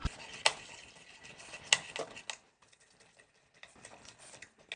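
Hand screwdriver tightening the screws of a bidet seat's mounting bracket: a few faint, scattered small clicks, with a quiet stretch in the middle.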